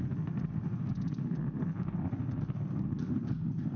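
Falcon 9 first-stage Merlin engine running its landing burn, heard through the booster's onboard camera: a steady deep rumble as the stage slows through the last seconds before touchdown.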